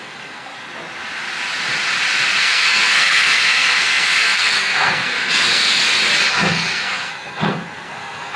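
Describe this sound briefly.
Steam locomotive starting away.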